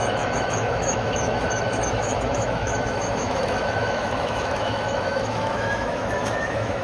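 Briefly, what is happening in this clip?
G-scale model freight train rolling past on garden railway track.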